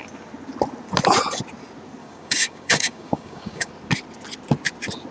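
Paper food wrapping being handled: short crinkles and rustles mixed with scattered light clicks and knocks.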